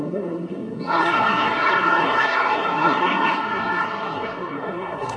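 Air horn of CP 403012, the diesel locomotive leading a yellow maintenance-of-way train, sounding one long blast that starts about half a second in and holds for about four and a half seconds, a little softer in its second half.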